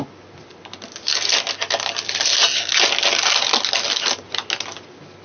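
Foil booster-pack wrapper crinkling and crackling as it is handled and torn open, from about half a second in until about four seconds in.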